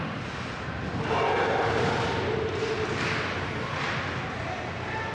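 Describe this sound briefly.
Live ice hockey play: skates scraping and stopping on the ice, thuds of bodies and puck against the boards, and players shouting.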